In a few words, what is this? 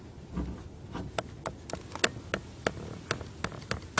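tapping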